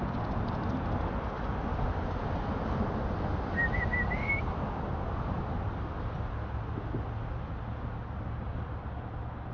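A short warbling whistle about four seconds in, rising slightly in pitch, over a steady low rushing noise.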